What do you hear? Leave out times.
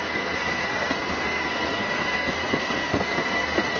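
Steady rumbling engine and rushing air noise with a thin high whine, changing in level at several points.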